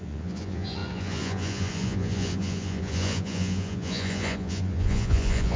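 Pen tip scratching across a printed book page as large letters are written, in short strokes, over a faint steady low hum.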